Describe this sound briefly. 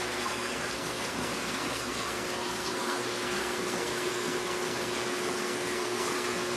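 Aquarium water circulation: a steady rush of filter water and air bubbles, with a constant hum under it.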